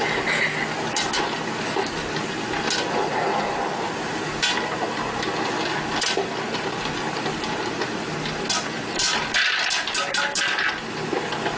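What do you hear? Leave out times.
Scattered light knocks and clatters over a steady hiss.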